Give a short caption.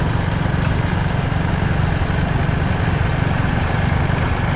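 Vintage tractor engine running steadily while pulling a plough through stubble.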